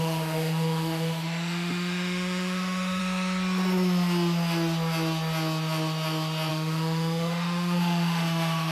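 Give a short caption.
Electric orbital sheet sander running steadily, its pad scrubbing over a wooden cheese board with cured epoxy resin to smooth away resin leftovers and imperfections.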